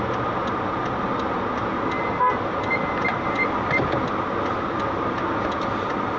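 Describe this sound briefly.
Low steady hum of a car cabin, with a few faint clicks and a handful of short, high beeps.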